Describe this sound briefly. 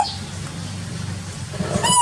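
Baby macaque crying.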